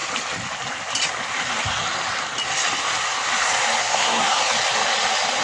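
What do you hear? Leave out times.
Whole spiced chicken frying in hot oil in a pan: a steady sizzle, with a few brief clicks and scrapes of the metal spatula turning it.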